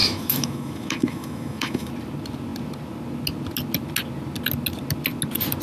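Typing on a computer keyboard: two single keystrokes in the first two seconds, then a quick run of about a dozen key clicks near the end as a short command is typed.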